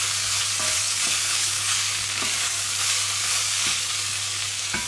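Diced vegetables and tomato paste sizzling as they are sautéed in an enamelled cocotte, stirred with a spatula. There is a steady frying hiss with soft scrapes of the spatula, and a few sharper clicks against the pot near the end.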